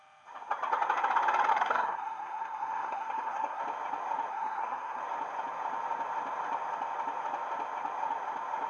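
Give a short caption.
Bachmann Class 37 model's factory-fitted SWD DCC sound decoder playing a diesel locomotive recording through a pair of 20x20 mm megabass speakers.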